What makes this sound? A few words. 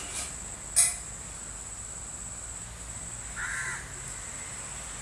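crow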